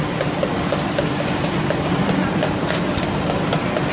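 Steady workshop machine hum with light, sharp metallic ticks two or three times a second.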